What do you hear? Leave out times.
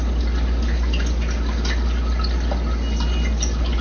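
Water dripping and trickling in a small turtle tank, heard as scattered little ticks over a steady low hum.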